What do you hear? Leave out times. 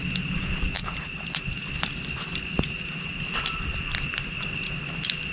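Wood campfire burning in a fire pit, crackling with sharp, irregular pops.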